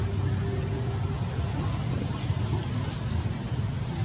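Steady low outdoor rumble, like distant road traffic, with a few brief high chirps from birds.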